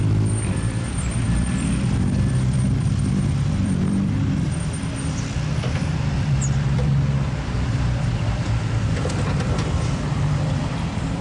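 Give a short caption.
Diesel engines of dump trucks and a Kobelco hydraulic excavator running, a steady low engine drone that rises and falls in pitch as the machines work.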